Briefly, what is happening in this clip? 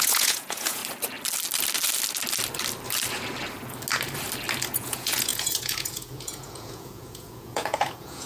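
Gritty soil mix crunching and spilling as a small ficus root ball is crumbled and loosened by hand, grains falling onto cardboard.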